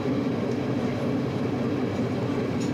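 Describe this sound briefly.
Berner Oberland-Bahn narrow-gauge passenger train running steadily, heard from inside the carriage: a continuous rumble of the running gear, with a few sharp clicks spread through it.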